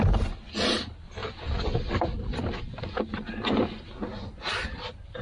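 A WeatherTech rear floor mat being pushed and shifted into place on the floor: an irregular run of scrapes, rubs and light knocks.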